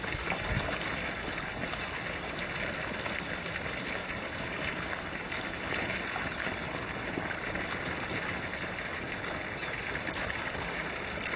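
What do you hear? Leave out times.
Artesian well water pouring steadily from a pipe spout and splashing onto a concrete block and into a puddle, with a water bottle held under the stream being filled.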